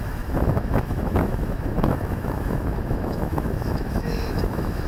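Wind buffeting the camera microphone, a steady low rumble, with a few short knocks about one and two seconds in.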